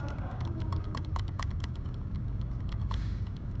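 Computer keyboard and mouse clicking: a run of irregular, quick taps over a low steady hum.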